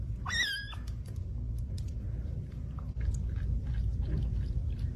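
A young kitten mews once, a short high-pitched cry about half a second in, while being bottle-fed; a steady low rumble and faint small clicks carry on as it suckles.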